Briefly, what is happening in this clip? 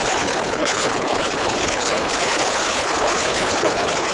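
Loud, steady rush of strong wind blasting the microphone, mixed with rough sea and spray breaking over the bow of a car ferry.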